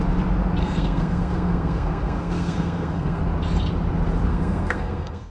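Vehicle driving: steady engine and road noise with a constant low hum. The sound cuts out for an instant near the end.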